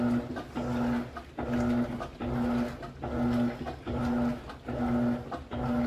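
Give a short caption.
Electrolux LCA 12 kg top-loading washing machine in its wash cycle, the agitator churning the load in soapy water.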